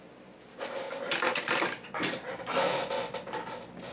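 Handling noise from a large yarn ball being tugged and wrestled with, the yarn pulling off the outside of the ball instead of from its centre. A quick run of rustles and clicks comes about a second in, then a sharper knock, then softer rustling.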